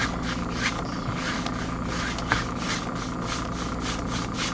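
Acrylic paint being brushed and scrubbed onto a stretched canvas: a run of quick, soft, scratchy strokes, several a second.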